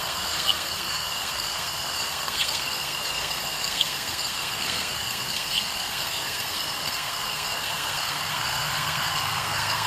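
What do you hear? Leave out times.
Outdoor background of insects calling steadily at one high pitch over an even hiss and a low hum, with a few faint clicks scattered through.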